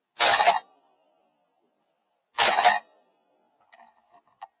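Two shotgun shots about two seconds apart, fired with Azot No. 7 shot shells at a high-flying duck; the second shot brings the duck down.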